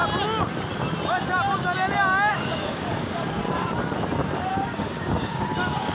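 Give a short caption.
Steady rumble of cart wheels and traffic on a road, with wind on the microphone, heard from a moving cart.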